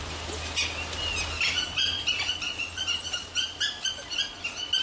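Dhole pups giving many short, high-pitched squeaks and whines, several a second, as they beg adults for food.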